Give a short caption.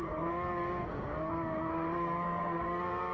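A dwarf race car's high-revving motorcycle-based engine, heard on board at full race pace. The revs climb steadily down each straight.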